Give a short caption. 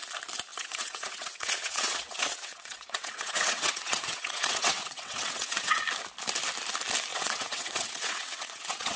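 Plastic biscuit wrappers crinkling as they are torn open and handled.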